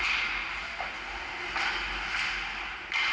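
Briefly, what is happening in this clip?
Ice hockey play near the goal: a steady scrape of skate blades on the ice, cut by about seven sharp clacks of sticks and puck.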